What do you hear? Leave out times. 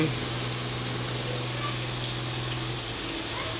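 Peas with onion and curry leaves sizzling in hot oil in a pan as they are stirred.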